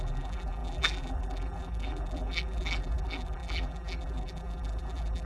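Plastic humidifier bottle being screwed onto an oxygen flowmeter: a series of small clicks and ticks, the sharpest about a second in, over a steady low hum.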